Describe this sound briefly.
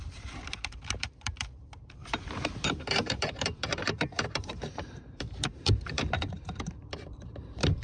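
Irregular clicks, taps and light rattles of a hand and tools working at the clutch pedal pin and bushes in a BMW E60/E61 pedal box, plastic and metal parts knocking together.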